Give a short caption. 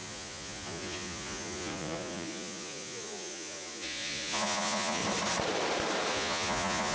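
Motorcycle tyre-changing workshop noise.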